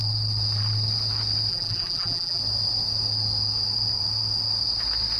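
Night insects trilling in a continuous, steady, high-pitched chorus over a low steady hum.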